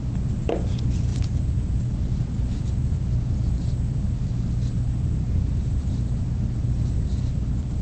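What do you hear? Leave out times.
Steady low background rumble.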